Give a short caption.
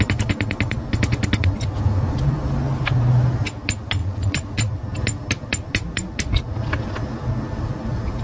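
Claw hammer tapping a small nail into a block of wood: quick runs of light taps alternating with single, sharper strikes.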